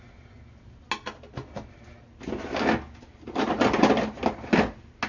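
Small plastic makeup containers being handled on a table: a few light clicks, then rustling clatter, and a sharp knock near the end.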